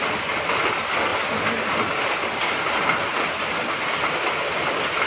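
A steady rushing noise with no distinct knocks or rhythm, and a faint voice briefly about two seconds in.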